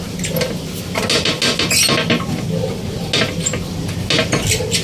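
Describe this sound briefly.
Sharp metallic clinks and knocks as a Honda Click 125i's stock exhaust muffler is worked loose and lifted off the scooter.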